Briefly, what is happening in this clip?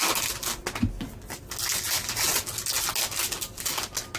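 Foil wrappers of 2022 Bowman Chrome baseball card packs being torn open by hand.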